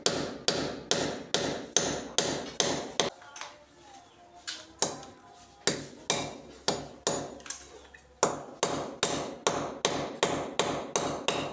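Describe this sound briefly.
Claw hammer driving a nail through a small plastic surface-mount outlet box into a wall.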